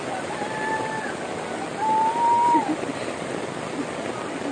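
Steady rush of floodwater. Twice, a person's voice calls out in a long drawn-out note, once just after the start and again about two seconds in.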